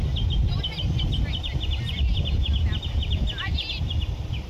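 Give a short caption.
Wind rumbling on the microphone.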